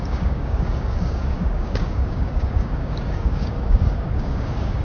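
Footsteps of a person walking on paved paths: irregular light clicks over a steady low rumble.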